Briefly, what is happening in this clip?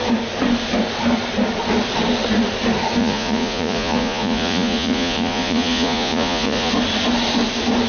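Steam locomotive working, with a steady rhythm of exhaust beats over a continuous hiss of steam.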